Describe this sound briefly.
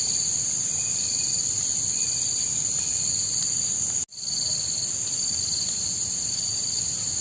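Crickets chirping.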